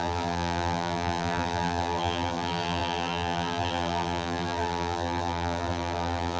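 Row of high-flame gas burners under cooking pans running steadily, a constant rushing noise with a low hum beneath it. Faint metal scrapes of ladles and tongs on the pans come in the middle.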